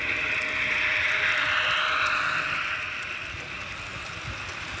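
Model electric train, a locomotive hauling passenger coaches, running past on the layout track: a running noise of motor and wheels on the rails that grows louder over the first two seconds, then fades as the coaches roll by.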